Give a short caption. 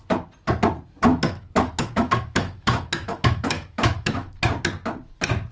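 Several hand adzes chopping into mulberry wood, hollowing out the carved one-piece bowls of bağlama sazes.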